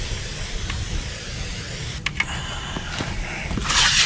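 Hand pump garden sprayer spraying weed killer, with a hiss of spray about four seconds in over a steady low rumble.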